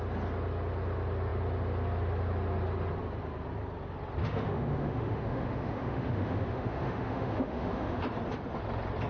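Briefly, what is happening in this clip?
Farm tractor engine running steadily under a front-end loader working a bucket of sawdust.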